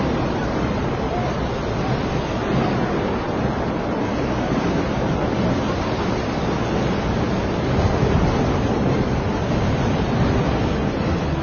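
Loud, steady rushing of wind and water, like a violent storm.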